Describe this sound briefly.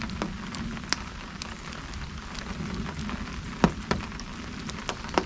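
Steady rain falling, with irregular sharp taps of drops striking a fishing umbrella overhead.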